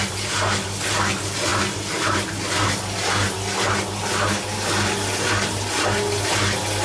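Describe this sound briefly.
Hoover WDYN 11746 PG8 washer-dryer spinning with an empty drum: the inverter motor drives the drum pulley through the belt, giving a steady hum under a regular pulsing rhythm. The inverter motor runs quietly.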